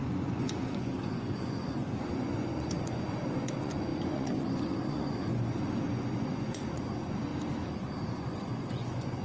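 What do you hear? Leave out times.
Hot-air heat gun blowing steadily while a metal scraper chips broken iPhone 11 back glass away from its adhesive.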